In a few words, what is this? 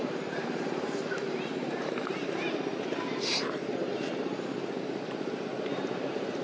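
ambience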